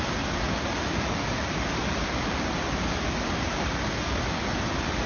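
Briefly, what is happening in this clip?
Steady rushing of a sheet of water pumped over a stationary-wave surf simulator, an even hiss that does not let up.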